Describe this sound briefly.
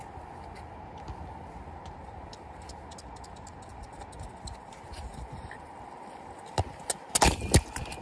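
A football landing right beside the microphone.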